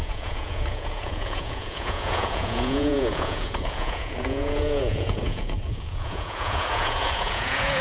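Heavy wind buffeting the microphone while moving at speed down a ski slope, a steady low rumble with hiss. Three short calls that rise and fall in pitch break through it, about two and a half, four and a half and seven and a half seconds in.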